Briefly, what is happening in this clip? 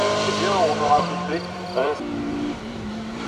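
Renault Clio 2 Cup race car's two-litre four-cylinder engine at full throttle, its pitch climbing and dropping again and again through gear changes and corners.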